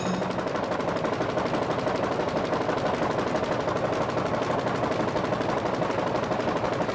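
Newspaper printing press running at speed: a fast, even, continuous mechanical clatter.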